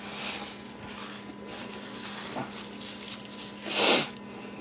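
A man chewing a mouthful of fried chicken sandwich with his mouth closed, with a paper napkin rubbing across his mouth near the start. About four seconds in comes a short, louder breath through the nose. A faint steady electrical hum runs underneath.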